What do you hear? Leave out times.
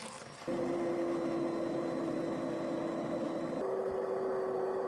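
Hand-held immersion blender puréeing cooked corn kernels in liquid. It first churns unevenly as the kernels are chopped.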